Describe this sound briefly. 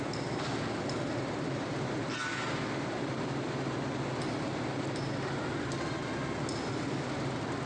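A steady, low engine drone with a faint hum runs throughout.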